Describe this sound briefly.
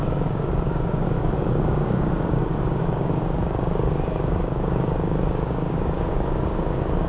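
Steady drone of a vehicle travelling at speed: engine hum mixed with road and wind noise, with no change throughout.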